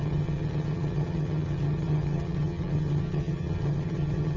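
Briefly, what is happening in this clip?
Steady electrical hum and hiss: a buzz made of many steady tones that does not change, with a few faint ticks here and there.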